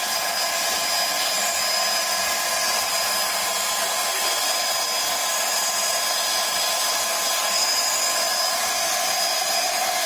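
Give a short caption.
GX-E-CS2 12-volt portable high-pressure air compressor running steadily as it pumps up a small high-pressure air tank: a loud, even machine whine with several constant tones from its motor, pump and cooling fan.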